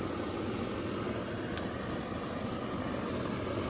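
Steady low hum of street traffic and idling engines, with no distinct events.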